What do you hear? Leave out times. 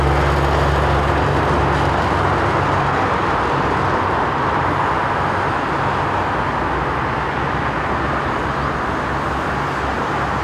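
Distant jet aircraft noise: a steady rushing sound that slowly fades.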